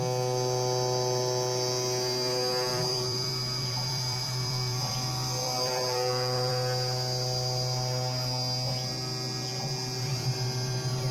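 Steady low electric hum of a CNC knife-cutting machine at work as its blade tool cuts a foam sheet, with higher sustained tones that shift every few seconds.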